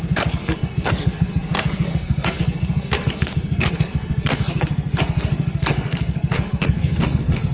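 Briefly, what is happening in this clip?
Boots of a squad of uniformed guards marching in step on stone paving.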